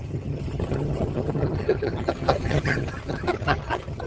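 Wind buffeting the microphone, with choppy lake waves splashing against a rocky shore.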